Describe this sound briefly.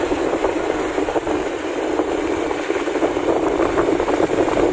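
Steady rush of wind and road noise from a vehicle travelling along a narrow, rough rural road, with the vehicle's engine running underneath.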